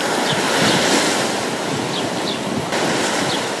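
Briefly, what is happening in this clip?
Black Sea surf breaking on a sandy beach.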